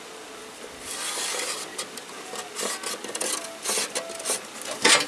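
Marker pen scratching across sheet metal as a line is drawn along a speed square: one longer stroke about half a second in, then a run of short strokes.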